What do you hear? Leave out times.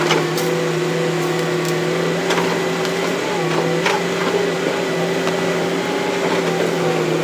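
Heavy-equipment diesel engine running steadily, with a hydraulic whine that wavers a little in pitch. Scattered sharp knocks and cracks of timber come as an excavator's log grapple works among felled logs.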